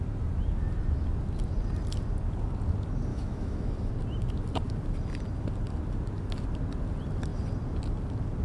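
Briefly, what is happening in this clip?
Stiletto heels of 6-inch platform sandals tapping and scuffing on a concrete pavement as the wearer shifts and steps, giving scattered, irregular sharp clicks over a steady low outdoor rumble.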